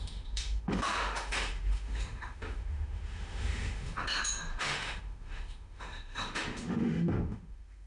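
Knocks and clatter of homebrew bottling equipment being handled and set down, with two loud sharp strikes, about half a second in and about four and a half seconds in, and handling noise between.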